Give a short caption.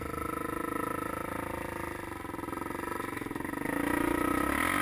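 A quad bike (ATV) engine running under the rider on a bumpy dirt trail.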